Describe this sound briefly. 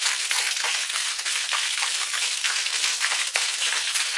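Water from a submersible arching fountain jet splashing and spattering as its broken-up stream rains down on a concrete deck and a pool. A steady hiss dense with fine crackling drops.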